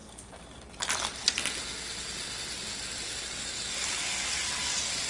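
A few light glassware clinks about half a second in, then a steady hiss as liquid is poured from a glass beaker over a small heat-engine demonstration block.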